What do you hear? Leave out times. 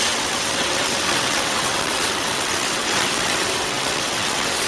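Steady machinery noise of a running washing-powder filling and packing line and its conveyor belts: a dense, even hiss with faint steady hums under it.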